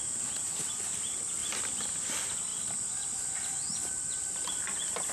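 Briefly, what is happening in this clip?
Insects droning steadily at a high pitch.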